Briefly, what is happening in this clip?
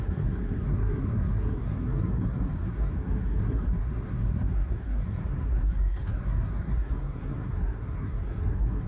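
Road noise of a moving car heard from inside the cabin: a steady low rumble of tyres and engine.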